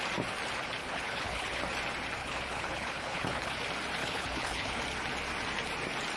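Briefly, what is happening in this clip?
Heavy hail pelting a corrugated roof and the street, a dense, steady rush of countless small impacts.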